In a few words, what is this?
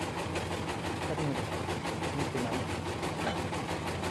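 sawmill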